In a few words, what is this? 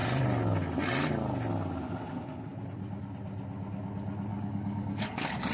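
car engine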